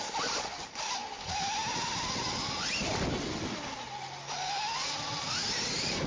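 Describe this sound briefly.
Electric motor of a 4x4 RC truck whining and rising and falling in pitch as it speeds up and slows, over loud tyre rumble, wind and jolts. It is heard from a camera mounted on the truck itself.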